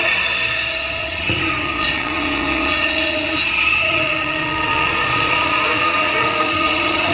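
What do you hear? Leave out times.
Hydraulic excavator heard up close from on the machine, its engine and hydraulics running under load as it digs, swings and lifts a bucket of dirt. A steady whine whose pitch sweeps up and down several times as the boom works, with a few sharp clunks.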